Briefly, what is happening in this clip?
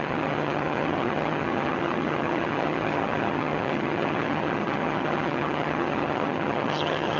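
Steady noise of jet aircraft in flight: an even rush of engine and airflow noise, with a faint thin high whine above it.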